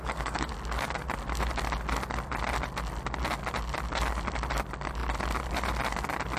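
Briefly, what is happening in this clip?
Wind buffeting the microphone of a bicycle-mounted action camera, with irregular clicking and rattling as the camera and bike jostle over the road.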